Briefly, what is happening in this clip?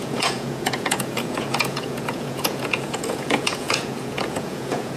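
Scattered light clicks and taps of a crochet hook and fingers on the plastic needles of an Addi Express knitting machine.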